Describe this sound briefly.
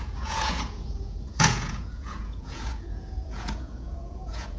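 Light knocks, clicks and scrapes of a steel ruler, marker pen and thin PVC sheet being handled and set down on a tabletop while lines are drawn.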